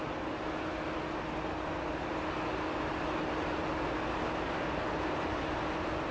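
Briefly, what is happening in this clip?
Steady rushing noise with a constant low hum from the Carnival Imagination cruise ship's machinery and ventilation on its open top deck, growing slowly a little louder.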